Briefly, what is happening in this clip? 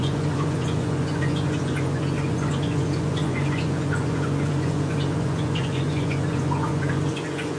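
Aquarium water faintly dripping and trickling, with a steady low hum from the tank's running pump and filter equipment.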